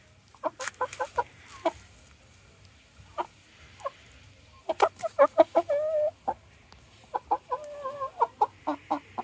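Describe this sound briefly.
Chicken clucking in quick runs of short clucks, four bouts.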